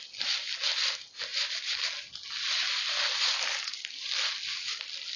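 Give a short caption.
Plastic-gloved hands rubbing and squishing hair dye through dye-coated hair close to the microphone: a crinkling, rubbing noise that stops and starts many times.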